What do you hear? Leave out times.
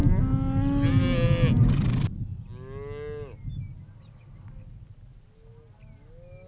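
A herd of beef cows and calves mooing and bawling, many calls overlapping at once over a low rumble.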